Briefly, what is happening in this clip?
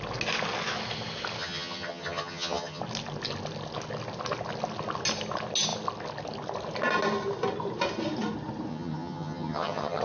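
Pot of rice tahari at a full rolling boil on high flame, a steady bubbling. A few sharp clinks of a metal ladle against the aluminium pot come in.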